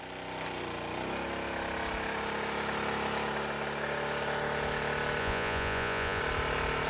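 Honda EU2000 inverter generator's engine running; a click about half a second in as the second heater switches on, then the engine speeds up and holds at a higher, louder speed as it takes on nearly its full load of about 1.8 kW.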